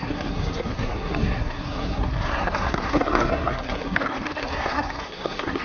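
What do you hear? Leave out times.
Mountain bike riding down a dirt singletrack: tyres rolling and crackling over dirt and stones, with the bike rattling over the bumps and wind on the helmet camera's microphone.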